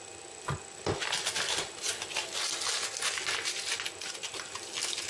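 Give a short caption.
A dry nori sheet crinkling and crackling, with a bamboo sushi mat rustling and clicking, as a rice-filled nori packet is folded and pressed by hand.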